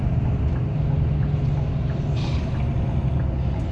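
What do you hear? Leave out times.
Large highway coaches as a Scania multi-axle overtakes a sleeper bus: a heavy, deep engine rumble throughout, shifting in pitch now and then, with horn toots.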